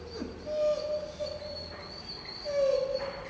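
A young German Shepherd puppy whining in short, high, pitched whines, the loudest near the end. It is the frustrated whine of a dog held back from a toy held just out of reach while it learns self-control.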